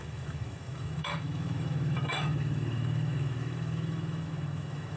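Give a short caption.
Fried milkfish pieces being stirred into simmering tomato sauce in a metal pan with a spatula, under a steady low hum.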